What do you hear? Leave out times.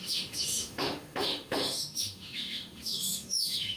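Streaked weaver singing: dry clicking chatter notes, a loud wavering high phrase.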